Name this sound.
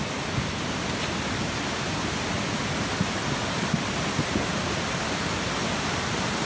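floodwater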